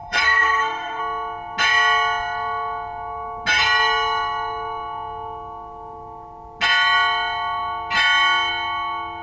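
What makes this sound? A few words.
church bell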